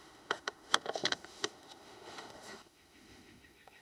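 A quick run of sharp plastic clicks and knocks as the access module and its cover plate are handled and fitted on the underside of a Segway Navimow robotic mower. From about three seconds in, a faint rapid chirping repeats in the background.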